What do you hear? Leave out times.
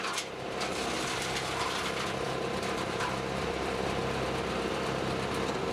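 Jansen BX-62RS tractor-mounted wood chipper running off a tractor, chipping branches.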